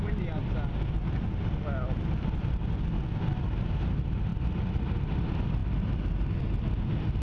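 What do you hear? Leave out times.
Steady cabin noise inside a Boeing 757 airliner in flight on approach: engine and airflow rumble, heaviest in the low end, holding an even level throughout.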